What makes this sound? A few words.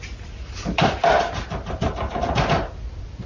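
paintbrush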